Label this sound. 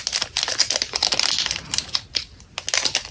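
plastic wrapper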